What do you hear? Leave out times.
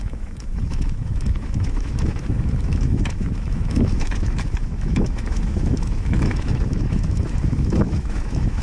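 Mountain bike descending a dirt trail, heard from a camera on the bike: steady wind buffeting the microphone over the rumble of tyres on dirt, with frequent clicks and rattles as the bike goes over bumps.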